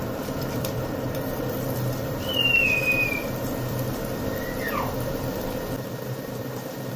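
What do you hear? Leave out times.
Sliced onions frying in hot oil in a non-stick pan, a soft steady sizzle.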